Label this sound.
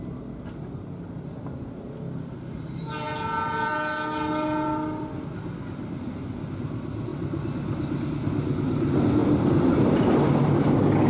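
train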